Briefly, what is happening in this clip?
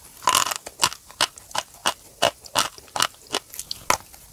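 Close-miked biting and chewing of crumbly white chalk-clay chunks.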